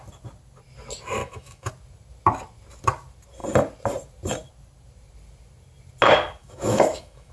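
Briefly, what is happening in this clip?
Wood chisel paring and chopping a small tenon: irregular short cuts and scrapes in the wood with quiet pauses between them, a few louder sharp strokes among them.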